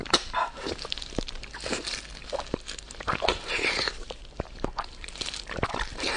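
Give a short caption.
Close-up eating sounds of a person biting and chewing food: wet chewing and lip smacks with many sharp clicks and an occasional crunch.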